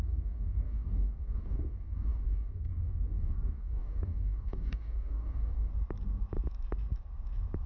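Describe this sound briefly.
Steady deep rumble of a San Diego Trolley light-rail car moving along its track, heard from inside the car.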